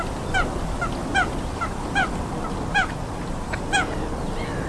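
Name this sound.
goose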